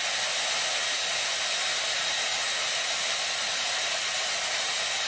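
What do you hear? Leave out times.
Handheld hair dryer running, a steady blowing rush with a thin high whine.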